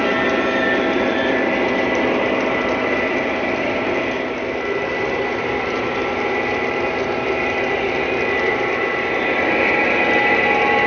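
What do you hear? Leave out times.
Lionel O-gauge model trains running on the layout: a steady mechanical whirring and rumbling of electric motors, gears and metal wheels on the track.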